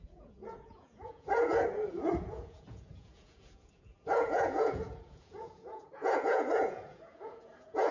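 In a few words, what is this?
dog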